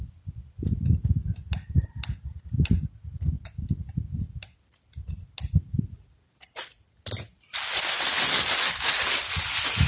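Low irregular rumbles with faint scattered clicks, then one sharp click about seven seconds in. After it comes a steady crinkly rustle: the black plastic bag wrapped around an air-layered branch, handled as it is tied shut with string.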